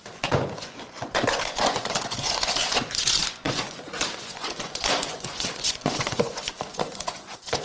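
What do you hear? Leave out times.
Plastic wrapping on trading card boxes crinkling and tearing, with occasional light knocks.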